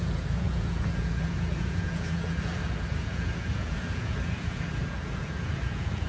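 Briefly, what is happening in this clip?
City street traffic: a steady low rumble of vehicle engines and passing cars.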